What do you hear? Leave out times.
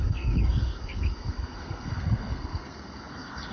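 Outdoor meadow ambience.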